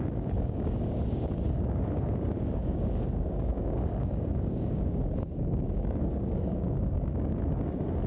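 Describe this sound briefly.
Loud, steady wind rumble on the microphone over a moving boat, its three outboard motors running and water rushing along the hull.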